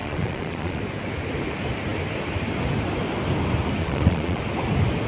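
Shallow ocean surf washing over a flat sandy beach: a steady rush of water.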